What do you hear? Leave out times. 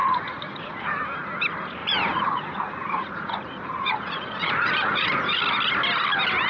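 A flock of birds calling, many short calls overlapping in a dense chatter that swells and thins as the ambience changes.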